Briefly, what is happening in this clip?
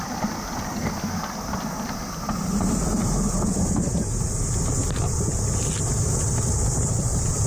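Ride-on miniature garden railway train running along its track.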